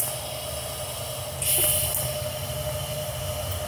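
TIG welding arc hissing in two short tack welds on a formed steel header collector. The first tack ends just after the start and the second runs for about half a second from about one and a half seconds in; each stops with a click, over a steady hum.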